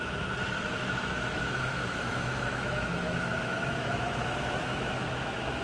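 Taichung MRT metro train pulling out of the station: a steady rolling noise with a motor whine. One of its tones rises in pitch about halfway through as the train picks up speed.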